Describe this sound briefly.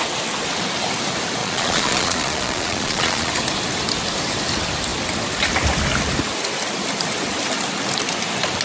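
Water pouring into a concrete trout pond, a steady rush, with scattered splashes and drips as a landing net is dipped in and lifted out holding rainbow trout.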